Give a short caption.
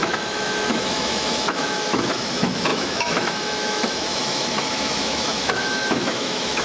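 CNC hydraulic plate punching and marking machine working a 20 mm steel plate: steady machine noise with rapid, irregular tapping and clicks, and a high whine that comes and goes in short stretches.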